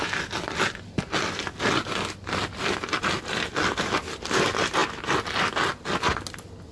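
Kitty litter granules being ground into a stain on concrete under a treaded boot sole: irregular gritty scraping and crunching strokes, ending with a sharp click about six seconds in.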